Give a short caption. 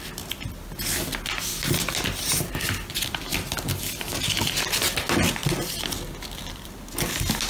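A sheet of A4 paper being folded and creased by hand: irregular crinkling rustles with sharp crackles as folds are pressed flat.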